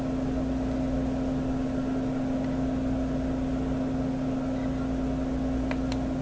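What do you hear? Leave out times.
Residential exhaust fan running steadily on a test table: a constant low motor hum over the rush of air blowing out through its grille.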